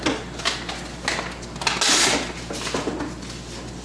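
Paper slip rustling and crinkling as it is handled and opened, with light clicks from hands against a clear plastic raffle drum; one sharp paper crackle about two seconds in.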